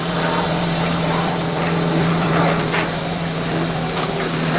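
A steady, unchanging engine drone over open-air background noise.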